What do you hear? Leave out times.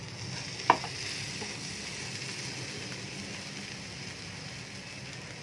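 Buttered bread slices sizzling gently in a nonstick frying pan as they toast, with sharp taps as the slices are turned with a plastic spatula.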